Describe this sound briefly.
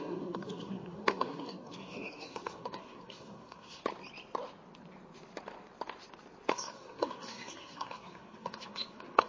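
Hard tennis court between points.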